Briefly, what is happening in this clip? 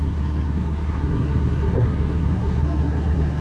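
Pickup truck engine running steadily at low revs.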